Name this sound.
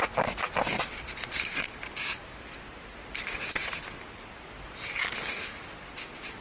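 coat rustling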